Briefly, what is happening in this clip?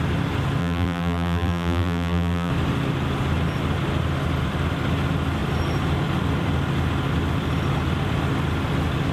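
Massey Ferguson 35 tractor engine running steadily under load while pulling a JF MS70 trailed combine harvester, mixed with the steady mechanical noise of the harvester's working parts as it harvests barley.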